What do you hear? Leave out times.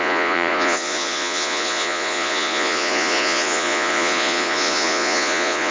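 Scattered metallic clicks and clinks as a metal lathe's chuck key tightens the jaws on a brass workpiece.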